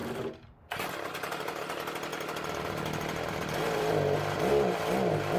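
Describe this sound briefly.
Stihl HS81T hedge trimmer's small two-stroke engine sputtering briefly.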